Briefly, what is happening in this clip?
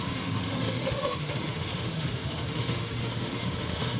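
A metal file rasping across the teeth of a hand saw, stroke after stroke, as the saw is sharpened.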